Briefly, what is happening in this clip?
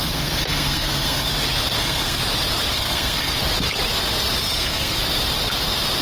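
Waterside ambience.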